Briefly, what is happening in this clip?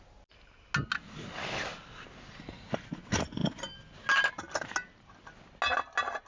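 Camping cookware clinking and knocking as it is handled, several sharp metallic clinks, each with a brief ring.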